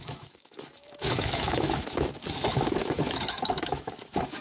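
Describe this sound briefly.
A hand-cranked cast-iron corn sheller stripping kernels off dry cobs.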